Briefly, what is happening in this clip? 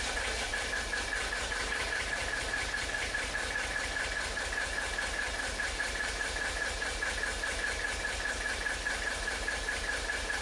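Mercedes OM617 five-cylinder turbo-diesel running.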